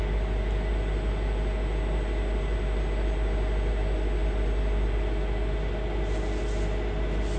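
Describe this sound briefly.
A steady low machine rumble with a constant hum, starting abruptly and holding level.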